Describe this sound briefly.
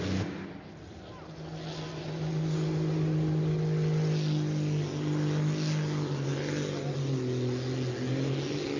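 Diesel Supersport pulling tractor under full load pulling the brake sled.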